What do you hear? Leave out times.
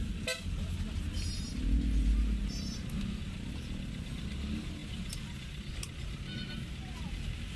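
Street traffic background: a steady low rumble of passing vehicles, broken about half a dozen times by brief, high-pitched horn toots, with people talking.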